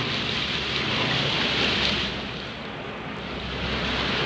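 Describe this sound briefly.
Motor vehicle engine revving, its pitch rising and falling several times, over a steady rush of noise.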